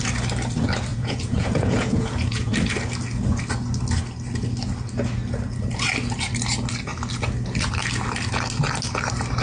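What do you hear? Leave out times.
A pit bull puppy eating raw food (a raw egg with its shell, apple chunks) from a stainless steel bowl: irregular crunching and chewing, with sharp clicks scattered throughout.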